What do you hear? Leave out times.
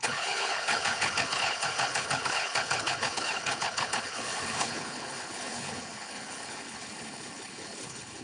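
A 1966 Dodge Dart's 225 slant-six being cranked on a cold start after sitting for a week.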